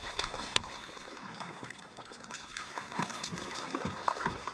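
A small hooked musky splashing and thrashing at the river's surface as it is led into a landing net: irregular splashes over the running water, with a sharp tap just under a second in.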